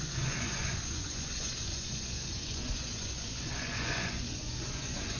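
Hand-held fidget spinner spinning freely on its ball bearing, the best bearing of the batch: a faint, steady hiss.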